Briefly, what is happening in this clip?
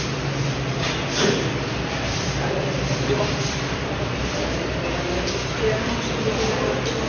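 Market hall ambience: a steady low hum under background voices, with a few sharp clacks or knocks.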